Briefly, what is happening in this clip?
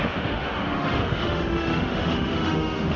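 Airbus A320-211's CFM56 turbofan engines at takeoff-climb power passing overhead: a loud, steady jet roar with a high whine that slowly falls in pitch.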